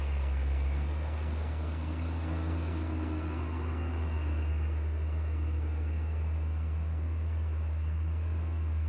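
Heavy truck's diesel engine running steadily at low revs: a constant, deep drone with no rise or fall.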